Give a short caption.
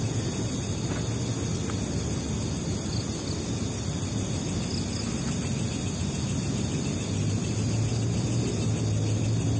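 Steady, high-pitched night insect chorus.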